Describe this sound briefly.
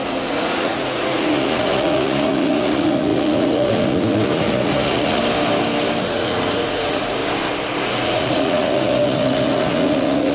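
Old multi-spindle clog-carving copying machine running, its cutters hollowing out three wooden clogs at once. A steady machine drone with several held tones over the noise of wood being cut, swelling and easing a little in loudness.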